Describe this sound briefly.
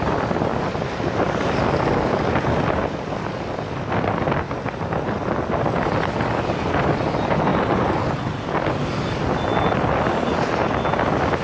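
Steady wind rush on the microphone of a moving motorbike, over the running engines of the surrounding motorbike and scooter traffic.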